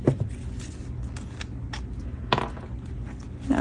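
A few light clicks and taps from hands handling a paper-covered journal and small craft supplies on a tabletop, over a low steady hum.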